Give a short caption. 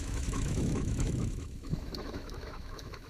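Mountain bike rolling downhill on a dirt trail.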